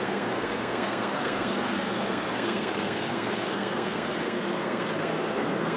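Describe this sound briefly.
Märklin H0 model trains running on the layout, their small electric motors and wheels on the rails making a steady running noise.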